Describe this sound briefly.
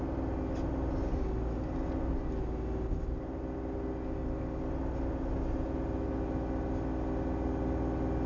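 Bobcat E35i mini excavator's diesel engine running steadily under working load, heard from the operator's seat, with a few short knocks and clanks as the bucket digs and dumps dirt.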